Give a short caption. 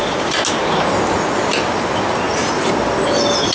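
Knife cutting small chips from the top of a birch handle, chamfering its edge.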